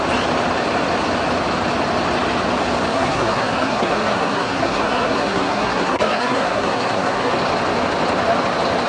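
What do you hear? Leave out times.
Fire truck engine running steadily, a constant drone that does not change.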